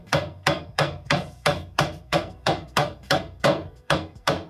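Claw hammer driving a nail into pine moulding on a cabinet top: a steady run of sharp strikes, about three a second.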